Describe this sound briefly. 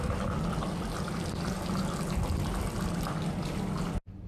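Tap water running steadily into a bathroom sink basin as a wet kitten is scrubbed with a sponge under the stream, with a few sharp knocks along the way.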